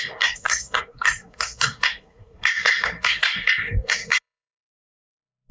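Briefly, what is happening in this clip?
Small plastic fidget toys and containers being handled and set down: a string of sharp clicks and taps, some in quick rattling runs.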